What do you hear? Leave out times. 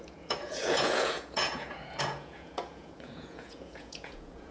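Two people eating ramen: noodles and soup slurped, chewing, and chopsticks, scissors and ladles clicking against bowls and a metal pan in many short sounds.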